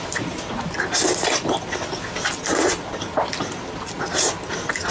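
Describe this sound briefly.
A woman slurping and chewing a mouthful of hot dry noodles, with chopsticks clicking against the plate.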